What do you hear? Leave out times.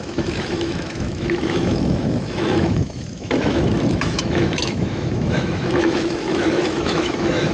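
Bicycle rolling over hard-packed dirt trail and jumps: steady tyre and frame rattle noise.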